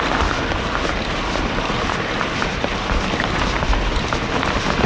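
Gravel bike tyres rolling through loose sand, a steady gritty hiss with scattered small ticks of sand and grit, the tyres run at low pressure.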